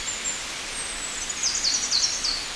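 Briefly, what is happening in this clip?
Small birds chirping, many quick high calls one after another, over a steady faint background noise.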